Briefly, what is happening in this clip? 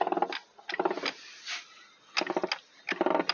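Input shaft of a Ford 6R80 six-speed automatic transmission spun by hand, giving a repeated grinding growl from inside the gearbox: a short burst with each turn, about ten in all. It is a funny noise inside the transmission, which had been shifting erratically.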